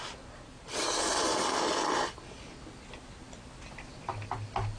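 Instant noodles slurped in one long noisy suck lasting about a second and a half, followed by chewing with small wet mouth clicks.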